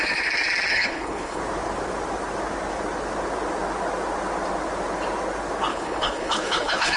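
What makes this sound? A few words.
grouse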